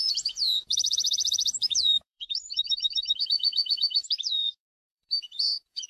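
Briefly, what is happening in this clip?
European goldfinch singing: phrases of high twittering notes and fast buzzy trills, broken by a few short pauses.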